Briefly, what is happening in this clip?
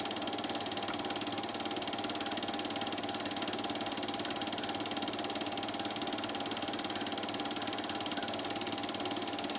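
Cine film projector running: the steady mechanical clatter and whir of its film-transport mechanism, unchanging throughout.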